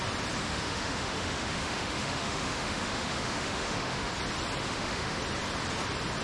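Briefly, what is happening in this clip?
Steady rushing of a glacial river over rocks below a suspension bridge, an unbroken roar with no let-up.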